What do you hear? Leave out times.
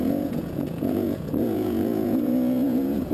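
KTM dual-sport motorcycle engine under way, its revs rising and falling constantly as the rider works the throttle.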